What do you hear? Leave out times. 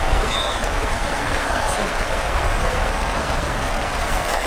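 Small brook running steadily, a constant rush of water.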